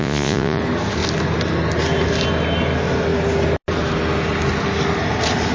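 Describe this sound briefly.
A steady mechanical hum with several low droning tones, from an engine or machine running.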